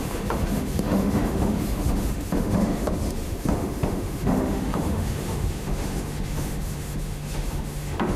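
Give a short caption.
Felt whiteboard eraser wiped across a whiteboard in repeated rubbing strokes, clearing the marker writing.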